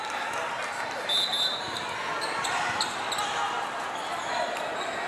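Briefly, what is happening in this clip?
Basketball being dribbled on a hardwood court in a large, echoing hall, with sneakers squeaking several times and a steady babble of players' and spectators' voices.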